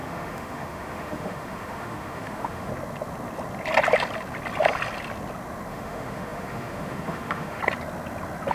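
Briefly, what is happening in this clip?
Steady wind and water noise around a sit-on-top fishing kayak on open water.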